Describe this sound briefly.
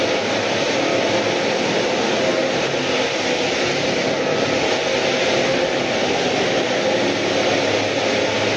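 Drum floor sander running steadily as it is pushed over a wooden floor: a continuous loud machine drone from its motor, drive belts and sanding drum grinding the wood.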